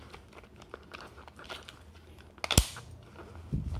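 Handling noise from a tape measure being unclipped from a tool belt: light rustling and small clicks, with one sharp click about two and a half seconds in and a dull bump near the end.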